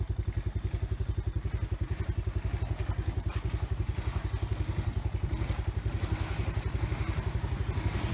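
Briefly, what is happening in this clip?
Honda ATV single-cylinder engines running in deep floodwater.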